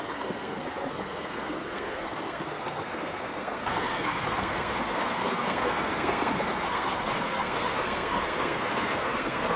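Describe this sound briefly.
Shallow stream flowing over rocks: a steady rush of running water.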